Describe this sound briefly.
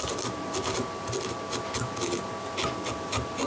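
A dubbing brush being raked through the hackle fibres of a fly held in a vise: a run of faint, irregular scratches and clicks, over a faint steady hum.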